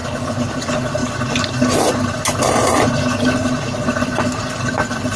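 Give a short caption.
Noodles being chewed and slurped from a bowl, with wet squishing and small clicks of chopsticks against the bowl.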